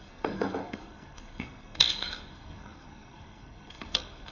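A small plastic water bottle handled and drunk from, with a sharp click about two seconds in and a few lighter clicks near the end. A brief throat-clearing sound comes about half a second in.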